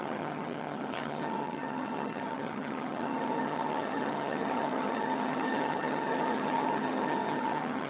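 A Prague tram running along its rails, heard from inside the car: a continuous rumble of wheels on track. A steady high whine joins about one and a half seconds in and fades out near the end.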